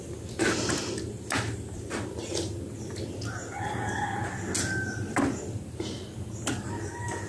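A rooster crowing faintly, one long call about three and a half seconds in and a weaker one near the end. Four sharp clicks stand out louder over the otherwise quiet background.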